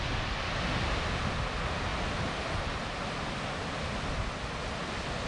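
Wind buffeting the microphone while cycling: a steady rushing noise with heavy low rumble.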